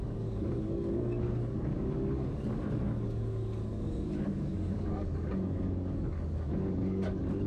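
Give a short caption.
Mazda 323 GTR rally car's turbocharged four-cylinder engine heard from inside the cabin, driven hard on gravel, its pitch climbing and dropping several times as the revs rise and fall.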